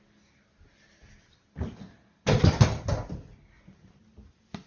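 A small rubber basketball bangs against an over-the-door mini hoop, with a loud rattling clatter of backboard, rim and door lasting under a second, after a softer thud just before it. A single sharp knock comes near the end.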